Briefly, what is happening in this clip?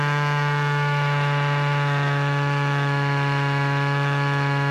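DLE 20 single-cylinder two-stroke gasoline engine with a canister muffler, turning an APC 16x8 propeller on an RC aerobatic plane in flight, heard from a camera bolted under the fuselage. It runs steadily at high throttle.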